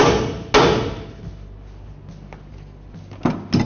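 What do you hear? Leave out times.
Hammer striking a steel 21 mm socket set over a tie rod end stud on the steering knuckle.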